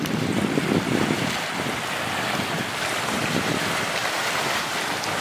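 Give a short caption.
Wind gusting across the microphone over small waves lapping at the shoreline.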